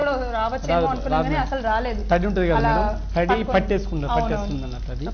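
Talking over chicken pieces deep-frying in a kadai of hot oil, with a steady sizzle beneath the voice.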